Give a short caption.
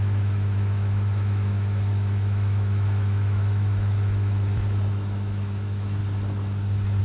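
Outboard motor running steadily at cruising speed, pushing a small flat-bottom boat.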